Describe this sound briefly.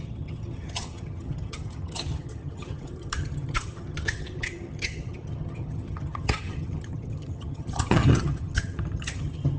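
Crisp fuchka (pani puri) shells crunching and cracking as they are bitten and broken open.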